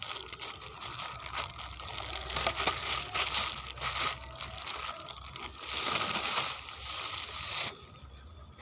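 Thin plastic bag crinkling and rustling as a plastic cricket bat is pulled out of it, a busy crackle of small clicks that stops abruptly about seven and a half seconds in.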